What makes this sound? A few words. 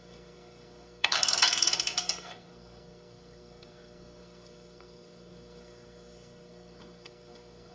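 ratchet wrench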